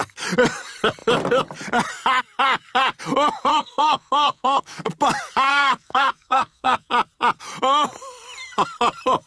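A man's hearty, uncontrollable laughter: a long run of loud 'ha' bursts, about three a second, each swinging up and down in pitch, with a brief lull about seven and a half seconds in before it starts again.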